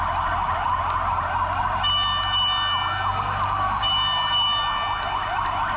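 Several fire and rescue vehicle sirens sounding together, overlapping fast yelping sweeps and a slower wail. A steady higher tone cuts in twice, over a low steady hum.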